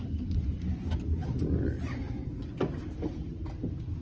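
A cruise-ship cabin door being pulled shut: a few clicks and knocks from its handle and latch over a low rumble of handheld-camera handling.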